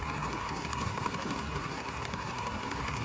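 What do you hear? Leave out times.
Small tractor's engine running steadily as it drives along the crop rows with a mounted sprayer.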